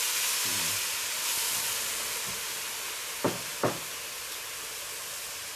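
Water poured into a very hot cast-iron Dutch oven, hissing and sizzling loudly as it flashes to steam on the searing pan, deglazing the browned vegetables and tomato paste; the hiss slowly dies down. Two short knocks come about three and a half seconds in.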